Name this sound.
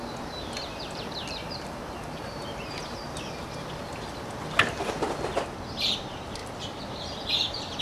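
birds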